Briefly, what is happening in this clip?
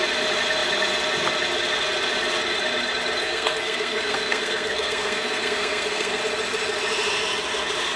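A small motor running with a steady hum.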